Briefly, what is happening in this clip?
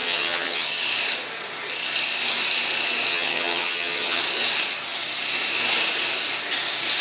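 Wood lathe spinning a wooden baluster blank while a hand-held turning tool cuts into it: a steady motor hum under a continuous scraping hiss of the cutting.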